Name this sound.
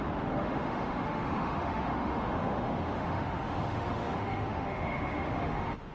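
road traffic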